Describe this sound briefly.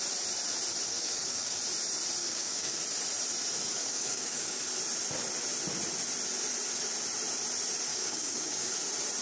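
Bottled-water filling and carton-packing line running: a steady, loud, high hiss of machinery with a few clunks along the way.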